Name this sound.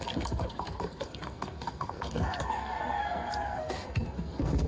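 rooster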